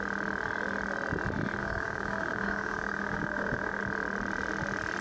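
A steady background hum and hiss, with a couple of soft low thumps about a second in.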